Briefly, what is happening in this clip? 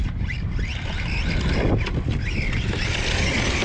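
Wind buffeting the microphone over an electric Cen Racing Ford Puma rally RC car driving on loose dirt and gravel.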